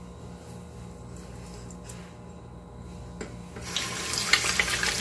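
A low steady hum, then about four seconds in a bathroom sink tap turns on and water runs hard with splashing, as the foam cleanser is rinsed off the face.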